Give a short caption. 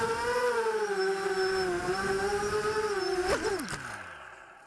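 Vortex FPV quadcopter's electric motors and propellers whining in a hover, the pitch wavering up and down with the throttle.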